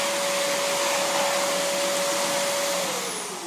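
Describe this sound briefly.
Electric appliance motor running steadily with a hiss and an even hum.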